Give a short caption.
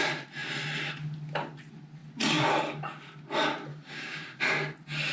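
A man breathing hard through repeated dumbbell raises.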